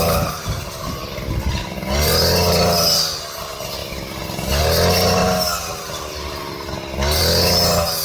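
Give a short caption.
Backpack brush cutter's petrol engine revving up with each sweep through standing wheat and dropping back to idle between sweeps.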